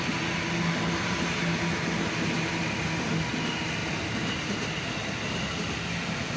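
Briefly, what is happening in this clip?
An electric commuter train (KRL multiple unit) runs past with a steady rumble of wheels on rail.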